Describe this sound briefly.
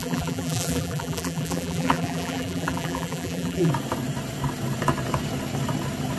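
A small grinder running with a steady motor hum as its auger grinds cookie and candy pieces, with scattered clicks and crackles.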